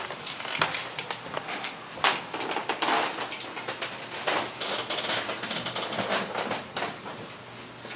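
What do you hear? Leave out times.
Footsteps and rustling as the camera is carried through the rooms: irregular soft knocks and scuffs, no steady beat.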